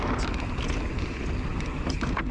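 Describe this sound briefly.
Rocky Mountain Element mountain bike descending a dirt trail: steady rush of tyres on dirt and wind on the microphone, with frequent knocks and rattles as the bike hits bumps.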